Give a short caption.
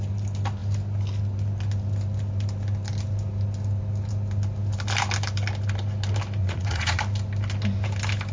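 Instant-food packaging handled and opened: paper and plastic wrappers crinkling and tearing in scattered bursts, with a few sharp clicks. A steady low hum runs underneath.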